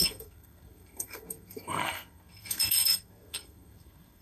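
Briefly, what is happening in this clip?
Cast-iron cylinder head of a Ford 351 Windsor V8 being worked loose and lifted off the block: scattered metallic clinks and knocks.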